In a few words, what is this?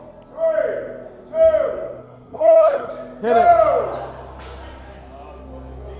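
shouting voice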